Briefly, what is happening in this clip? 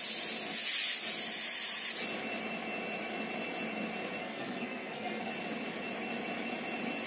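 Humsafar Express LHB passenger coaches rolling steadily past a platform as the train enters the station, with a continuous rumble and clatter of wheels and two thin steady high tones.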